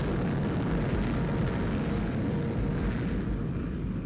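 Jet aircraft engine noise on a carrier flight deck: a loud, steady rush of sound that eases slightly near the end.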